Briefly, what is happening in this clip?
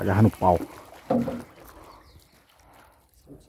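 Water sloshing quietly around a small boat, with a few light knocks and short muffled voice sounds.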